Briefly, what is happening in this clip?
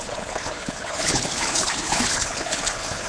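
Shallow brook trickling steadily over a small cascade.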